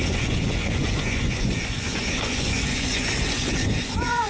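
Mountain bike rolling along a dirt trail: tyre noise and the bike rattling over bumps, with many small knocks. About three and a half seconds in, a short wavering high-pitched tone is heard.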